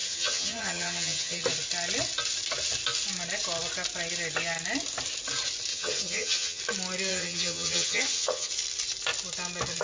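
Wooden spatula stirring and scraping ivy gourd pieces around a nonstick pan, with the sizzle of frying and occasional sharp knocks of the spatula against the pan. A low droning tone comes and goes several times.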